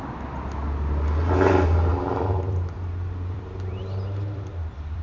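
A motor vehicle passes close by, growing louder to a peak about one and a half seconds in and then fading, over a steady low engine rumble.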